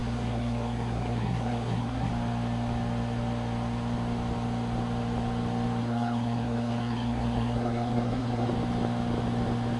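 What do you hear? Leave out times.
Small motorboat's engine running steadily under way, a constant low drone.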